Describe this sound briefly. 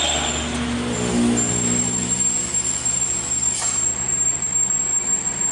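Truck engine running with road noise, heard from inside a truck cab on a downhill run. A thin high whine runs over it.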